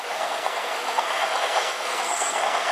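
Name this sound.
train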